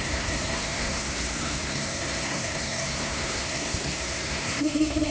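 Small multirotor drone hovering, its propellers giving a steady multi-toned whine, over the even rushing noise of a large open fire burning in a fire pan.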